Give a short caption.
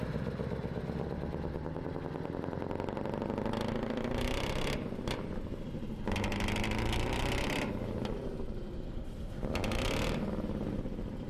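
Scania 164L's 480 V8 diesel with an open exhaust running as the truck drives past, its exhaust pulsing rapidly and the revs rising and falling.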